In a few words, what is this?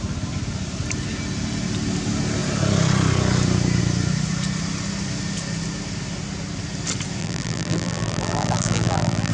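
vehicle engine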